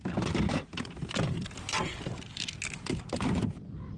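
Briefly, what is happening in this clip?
A plastic fish measuring board being pulled out and set down on a fishing kayak, clattering and scraping against the hull in a quick run of irregular knocks.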